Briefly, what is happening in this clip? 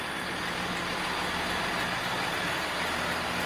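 A GWR Class 166 diesel multiple unit approaches and passes.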